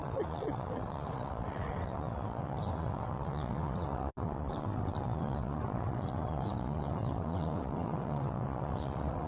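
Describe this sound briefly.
Outdoor ambience: small birds chirping over and over in short, high, falling notes over a steady background hiss.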